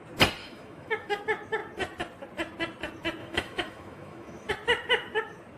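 Rose-ringed parakeet giving runs of short, rapid chuckling calls like mimicked laughter, about five a second, with a sharp click about half a second in.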